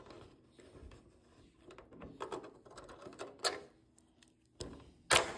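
Metal clicks and rattles from a sukemichi keyed locking hood pin latch being worked with its key so the pin can be pulled free, with a sharp loud click near the end.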